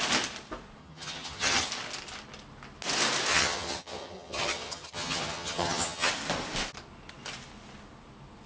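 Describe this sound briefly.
Irregular knocks, taps and rustling handling sounds.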